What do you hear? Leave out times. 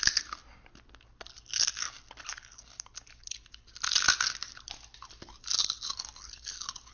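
Crispy fried chicken being bitten and chewed right up against a binaural microphone.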